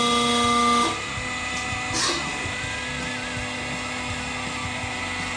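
Hydraulic press pump and motor running with a steady whine while the ram bears down on a thick stack of paper. About a second in, the whine drops and changes as the ram starts to lift, and there is a brief crackle about a second later. The quieter hum then runs on.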